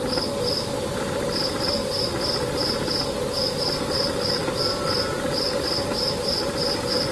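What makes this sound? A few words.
cricket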